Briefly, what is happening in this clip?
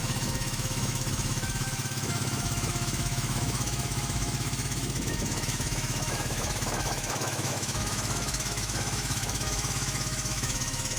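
Engine of a motorized outrigger boat (bangka) running steadily while the boat is under way, with a steady hiss of water and wind above it.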